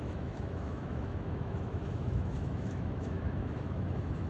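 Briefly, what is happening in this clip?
Steady low rumble of a vessel's engines across the water, with wind buffeting the microphone.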